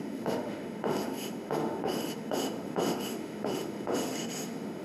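Stylus tapping and scratching on the glass of an interactive touchscreen display while handwriting: a string of sharp taps about every half second, with faint scratching between them.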